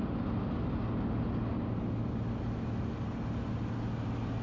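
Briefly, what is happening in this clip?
Rotochopper MC 166 hay grinder running steadily under load, its diesel engine humming low beneath the rushing noise of hay being ground.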